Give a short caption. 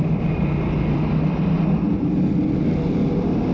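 Sportsman modified dirt race car's V8 engine heard from inside the cockpit. It runs loud.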